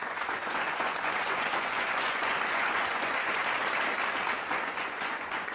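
Audience applauding: many hands clapping at once in a steady, dense patter.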